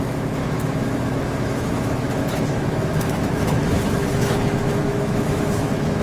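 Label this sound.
bus engine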